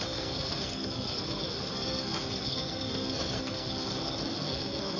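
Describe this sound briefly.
Crickets chirping in a steady, continuous chorus over a low, even drone.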